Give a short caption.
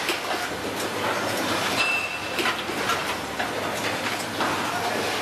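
Automatic switch assembly line running: a steady mechanical clatter with many short clicks from its working stations.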